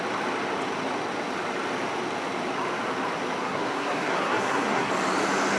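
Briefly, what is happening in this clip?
Steady city traffic noise around a double-decker diesel bus idling at a stop.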